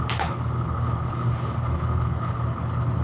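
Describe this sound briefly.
Plastic cookie package crinkling and crackling as it is handled and set down on a wood floor.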